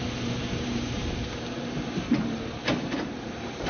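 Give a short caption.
Caterpillar 349F excavator's diesel engine running steadily under load while its bucket digs in at a big stump, with a series of sharp cracks and knocks spread through the digging.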